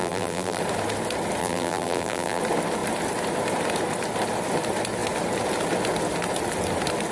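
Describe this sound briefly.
Heavy rain pouring down onto pavement and a metal fence, a steady rushing hiss with many fine drop ticks.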